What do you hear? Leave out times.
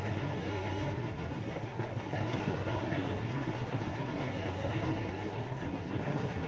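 Backhoe's diesel engine running steadily, heard from inside the cab while the machine works.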